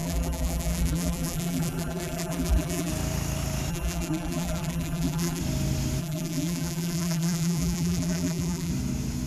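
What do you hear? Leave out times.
Boss Hogg truck-mounted snow blower's 40 hp Kohler engine running hard under load while the blower throws wet, heavy snow.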